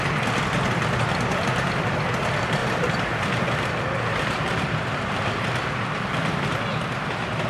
Wabash, Frisco and Pacific Railroad, Glencoe, Missouri, USA - Wabash, Frisco and Pacific Railroad
Recording of wind blowing through the trees and an airplane overhead followed by the mighty Wabash, Frisco and Pacific steam train. The Wabash, Frisco and Pacific Railroad operates steam locomotives on about a mile of 12 gauge track in the woods next to the Meramec River. It gives rides to small children and their parents who sit on the top of miniature train cars Sunday afternoons May to October (weather permitting). The railroad is closed for this season but this day the train was apparently taking out a group of teenage boys to help on track maintenance. They sat huddled on top of the last car. As they passed and just before disappearing back into the woods someone is heard asking, “You ok?” Immediately after this a projectile is detected striking the ground (0:37). Train whistle sounds at 0:57.
Missouri, United States of America, 31 October 2020, 15:05